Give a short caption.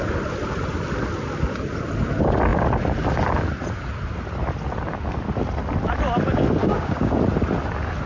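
Wind buffeting the microphone over sea water sloshing in shallow surf, in uneven gusts.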